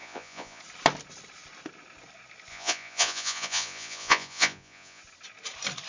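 Hands handling a heart-shaped plastic chocolate box: sharp clicks, taps and rattles of its clear plastic lid and tray as the box is turned over and the lid is pried off, the loudest knocks coming in a cluster around the middle.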